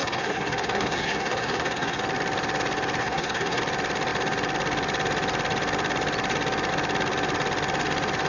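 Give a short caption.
Super 8 film projector running: a steady mechanical whir with a constant hum tone from its motor and film transport.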